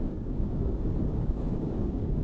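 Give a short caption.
Motorboat's outboard engines running steadily at speed, with wind on the microphone and the rush of water.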